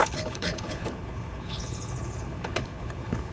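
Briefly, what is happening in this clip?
Small hand pump being worked to draw gasoline out of a lawnmower's fuel tank, with repeated clicks and a faint squeaky tone.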